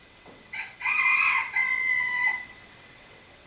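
A rooster crowing once, about half a second in: a call of just under two seconds that ends on a held note.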